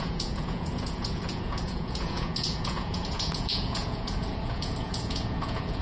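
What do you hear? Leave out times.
Water from a leaking ceiling pipe dripping onto a puddle on a concrete floor.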